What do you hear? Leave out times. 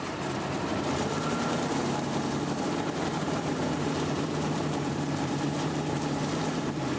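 Ford E350 van's diesel engine running after sitting 14 months.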